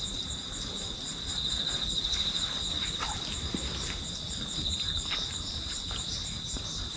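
Crickets chirping steadily in a continuous high pulsing trill, with faint scattered clicks beneath.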